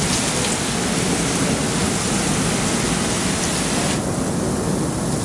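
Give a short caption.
Heavy downpour of rain pouring down steadily, with thunder rumbling underneath.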